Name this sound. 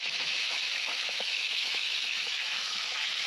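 frying steak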